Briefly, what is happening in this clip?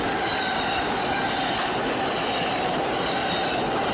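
Amtrak Superliner bilevel passenger cars rolling past close by.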